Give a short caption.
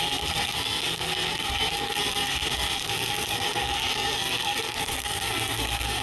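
Stick (SMAW) welding arc burning a 7018 electrode at about 90 amps: a steady, even crackle and sizzle as the cap pass on a steel fillet joint is laid. A faint steady tone runs underneath.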